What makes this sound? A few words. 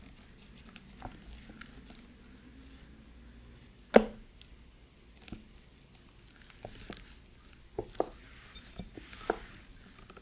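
cling film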